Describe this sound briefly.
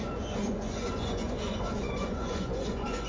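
Liebherr 731 crawler dozer's diesel engine running and its steel tracks clanking on paving stones as it drives.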